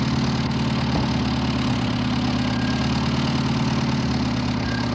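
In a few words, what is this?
car engine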